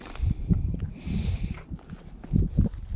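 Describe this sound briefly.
Footsteps and shoe scuffs on bare sandstone rock during a walk, with irregular low rumbling buffets on the microphone.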